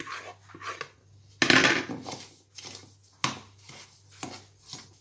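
A metal fork scraping and clinking against a stainless steel bowl, working softened butter into almond powder and sugar for almond cream, with a louder clatter about one and a half seconds in.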